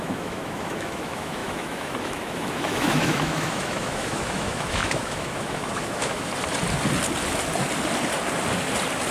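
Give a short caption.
Sea waves washing against the rocks, with wind on the microphone and a few light knocks.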